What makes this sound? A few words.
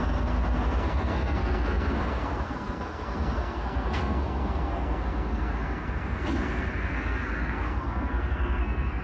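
freight train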